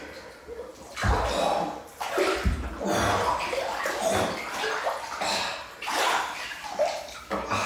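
Water sloshing in an ice-cold bath as a person shifts and rises in the tub, in irregular splashy bursts, with two dull low thumps about one and two and a half seconds in.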